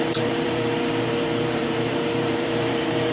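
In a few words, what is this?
hum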